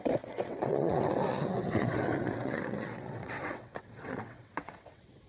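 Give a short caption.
Skateboard: a sharp clack.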